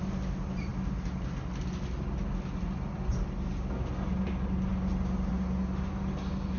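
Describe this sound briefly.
Scania double-decker bus's diesel engine running steadily, a low, even hum heard from inside the lower deck.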